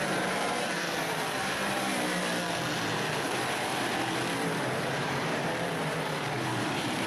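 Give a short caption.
A field of big-block modified dirt-track race cars running together around the track, their big-block V8 engines blending into a steady, dense engine noise.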